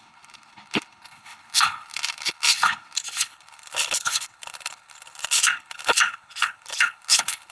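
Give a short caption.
Chef's knife cutting a young green squash on a wooden cutting board.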